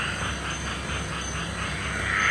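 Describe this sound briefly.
Frogs calling.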